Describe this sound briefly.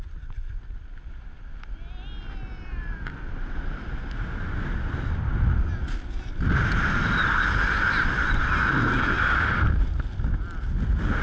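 Snow tube sliding fast down a packed tubing lane: a rushing noise of the tube over the snow that builds as it picks up speed.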